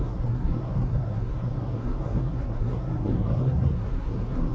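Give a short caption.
A moving car's steady low rumble of engine and road noise, with a few faint ticks.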